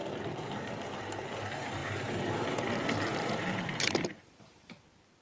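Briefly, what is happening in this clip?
Tri-ang dock shunter model locomotive running along the track: a steady mechanical whirr of motor and wheels that grows louder as it approaches.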